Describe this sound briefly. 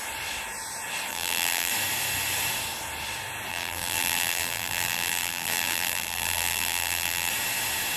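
Xiaomi Mijia mini handheld vacuum cleaner fitted with its long extension nozzle, switched on and running with a steady high-pitched motor whine and rushing air, its loudness rising and falling a few times.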